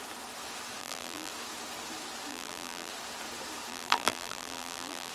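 Browned ground meat sizzling steadily in a skillet, with two sharp clicks close together a little over halfway through.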